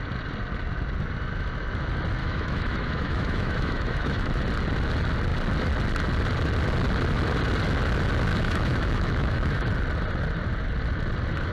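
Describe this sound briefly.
A KTM 790 Adventure's parallel-twin engine running at road speed under heavy wind rumble on the camera microphone.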